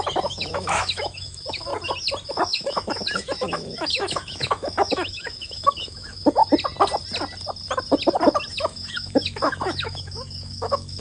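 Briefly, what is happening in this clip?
A flock of chickens clucking as they forage, a dense, continuous run of short clucks and pecks. A steady high-pitched drone sits underneath.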